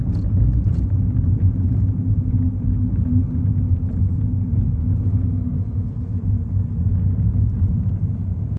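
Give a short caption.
Steady low rumble of engine and road noise inside a small car's cabin while it drives along.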